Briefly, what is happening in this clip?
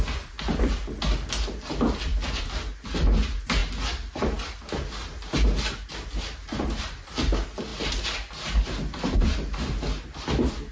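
Dance steps on a wooden floor.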